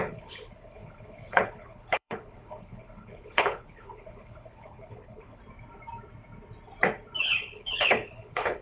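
Chef's knife cutting onion on a plastic cutting board: scattered sharp knocks of the blade meeting the board, irregular and a second or two apart, bunching together near the end. A short squeak comes about seven and a half seconds in.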